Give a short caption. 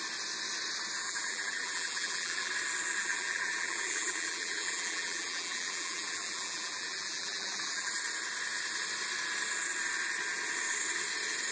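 Battery-powered toy train running steadily around its plastic track: a continuous whirring hiss of the small motor and wheels.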